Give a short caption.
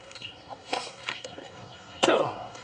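Chickens clucking in the background.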